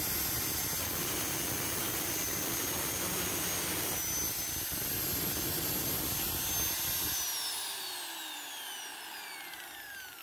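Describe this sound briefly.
Electric angle grinder with a cut-off disc starting up with a high steady whine and cutting through a galvanized steel hollow box-section.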